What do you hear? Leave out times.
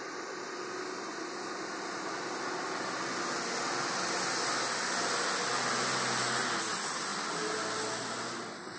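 Heavy cargo truck's engine pulling along a deep, muddy dirt road, growing louder as the truck comes up and passes close by.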